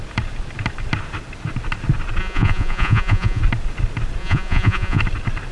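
Mountain bike clattering and rattling over rocky dirt singletrack, with irregular sharp knocks from the frame and wheels over the rocks and a steady low wind rumble on the helmet-mounted microphone.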